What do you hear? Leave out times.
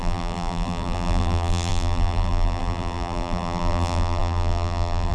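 Norfolk Southern coal train passing close by: its two diesel-electric locomotives run with a steady low rumble over the sound of the train on the rails.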